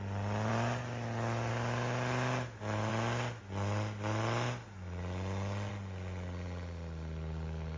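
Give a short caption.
Land Rover Discovery 2's Td5 five-cylinder turbodiesel under heavy throttle, climbing a snowy track.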